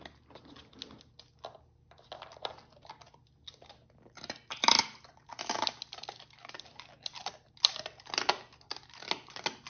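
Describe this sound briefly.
Great Pyrenees puppy chewing and crunching on bits of a large bone, in irregular bursts of crunches.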